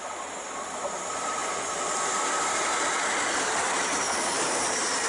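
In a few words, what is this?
passenger train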